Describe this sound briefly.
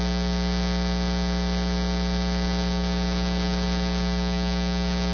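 Steady electrical mains hum: a low, even buzz with many evenly spaced overtones that neither rises nor falls.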